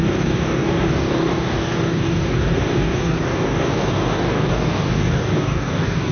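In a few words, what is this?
traffic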